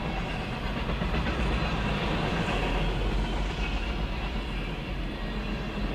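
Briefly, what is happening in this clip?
A CSX mixed freight train's refrigerator cars, boxcars and autoracks rolling past: a steady rumble of steel wheels on rail, heaviest in the low end.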